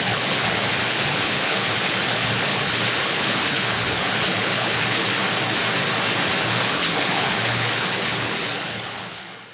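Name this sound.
hiss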